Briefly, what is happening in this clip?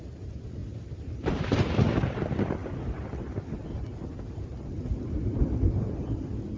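Steady rain with rolling thunder.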